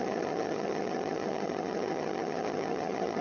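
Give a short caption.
Automatic feed machine for concrete piles running: a loud, steady mechanical drone with a fast, even rattle, unchanging throughout.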